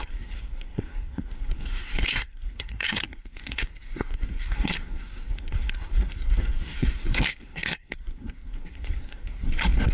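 Dry corn stalks and leaves crackling and scraping as a dog pushes through them, with crunching paw steps in snow. Wind rumbles on the microphone underneath, and the loudest cluster of crackles comes near the end.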